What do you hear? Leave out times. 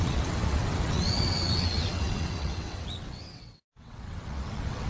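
Birds calling outdoors in short, repeated chirping phrases with a few rising-and-falling whistled notes, over a steady low rumble.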